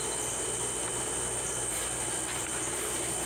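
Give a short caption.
Steady, high-pitched drone of an outdoor insect chorus, with a few faint ticks.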